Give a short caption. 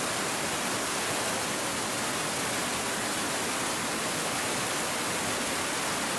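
Fast mountain creek rushing in whitewater cascades over and between boulders: a loud, steady rush of water.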